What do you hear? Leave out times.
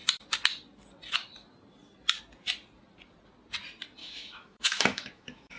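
Plastic clicks and snaps of a toy revolver as rubber-tipped bullets are pushed into its cylinder and the cylinder is swung shut, a dozen or so sharp separate clicks.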